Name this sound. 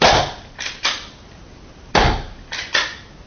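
airsoft pistol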